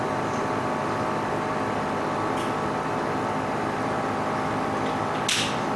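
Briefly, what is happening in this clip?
Large LCD separator machine running with a steady hum while its plate heats the screen, with two sharp clicks.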